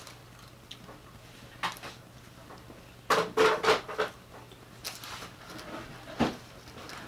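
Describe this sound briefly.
Close-miked eating sounds: a person biting and chewing chicken wings and cheese fries, with scattered clicks and rustles as her hand picks through the paper-lined trays.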